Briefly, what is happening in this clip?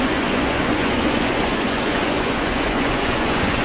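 Water splashing and pouring steadily from a children's pool's fountains and water-play features, switched on and running.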